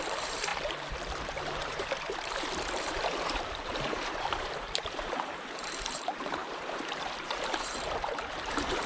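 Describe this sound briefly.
Steady rushing, trickling water with a few faint clicks.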